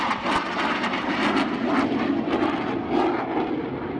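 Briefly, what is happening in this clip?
Dassault Rafale fighter jet flying overhead, its twin Snecma M88 jet engines a loud, steady noise with an irregular crackle.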